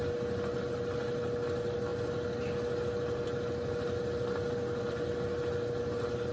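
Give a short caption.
Consul Super Cargo CWL10A top-loading washing machine on its final spin cycle: motor and basket spinning at a steady speed, a constant whir with a steady mid-pitched hum.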